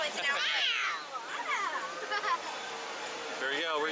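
High-pitched voices of raft riders calling out over rushing white water, dying away after about two and a half seconds and leaving the water's rush.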